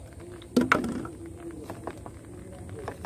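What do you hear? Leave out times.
Handling noises on a bamboo deck: plastic bottles set down and a hand working in a small steel bowl of flour, giving scattered light knocks and rustles.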